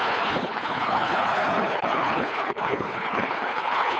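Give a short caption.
Jet airliner engines running, a high whine wavering up and down in pitch over a steady roar.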